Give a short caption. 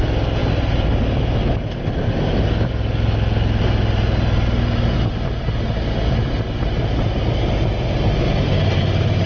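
Ducati Scrambler's L-twin engine running steadily under way on the road, with wind and road noise on the onboard microphone.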